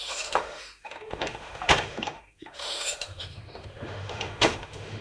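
A dhaka handloom being worked while plain rows are woven: light rustling of thread and cloth with two sharp wooden clacks, about three seconds apart.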